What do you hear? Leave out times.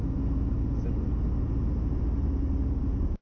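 Steady low rumble of road and engine noise heard inside a moving car's cabin.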